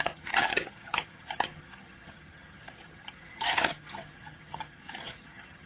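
Golden retriever biting and chewing a piece of chicken: a quick run of crisp crunches in the first couple of seconds, the loudest crunch about halfway through, then a few softer chews.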